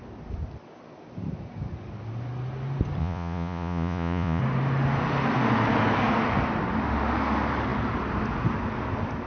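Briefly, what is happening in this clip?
Outdoor background with wind on the microphone and a few scattered knocks.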